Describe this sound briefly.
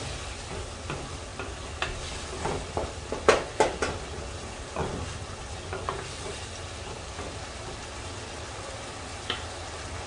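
Wooden spoon stirring meat, tomato and onion frying in berbere and oil in a nonstick pot, with a steady sizzle.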